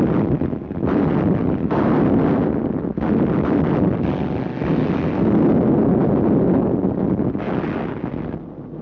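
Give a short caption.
Loud, continuous rumble of heavy naval gunfire and explosions mixed with wind, swelling and dipping in waves.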